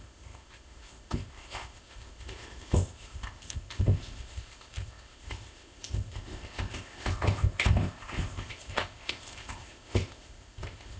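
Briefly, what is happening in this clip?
Scattered sharp clicks and light clatter of metal binder clips being opened and fitted onto a wooden scroll frame's roller.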